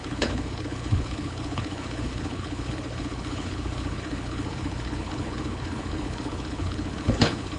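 A steady low hum of room tone, with a few light clicks of fingertips tapping a tablet screen, the last two close together near the end.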